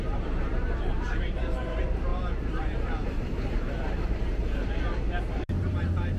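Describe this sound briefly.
Passenger train running, heard from inside a carriage with open windows.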